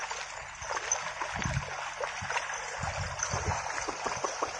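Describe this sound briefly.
Oxen hooves, a man's feet and a plough sloshing through a flooded, muddy paddy field.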